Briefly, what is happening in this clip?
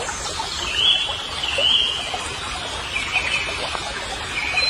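Birds chirping and calling in short, irregular phrases over a steady background hiss.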